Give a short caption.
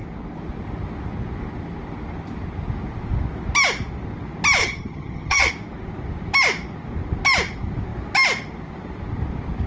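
Alexandrine parakeet screeching.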